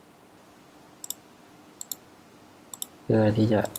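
Four sharp, faint computer input clicks about a second apart, each a quick double tick, as the cursor is placed and the code is edited. Near the end a man's voice starts speaking.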